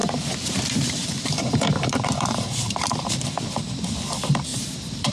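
Scattered light clicks and rattles of a cordless drill with a socket extension being handled and drawn back from the console, with one sharper knock near the end.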